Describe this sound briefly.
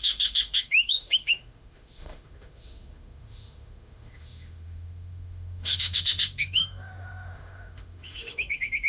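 Common iora (sirtu/cipoh) singing.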